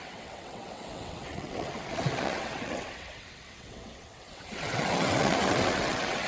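Small waves washing in at the water's edge of a calm beach. The wash swells twice, the louder one about four and a half seconds in.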